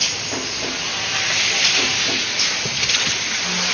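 Double-deck facial tissue bundle packing machine running: a steady hiss with a few faint clicks.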